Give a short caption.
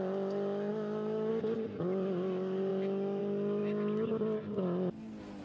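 Rally-prepared Renault Clio driven flat out, its engine revving up and dropping back at each gear change, again and again.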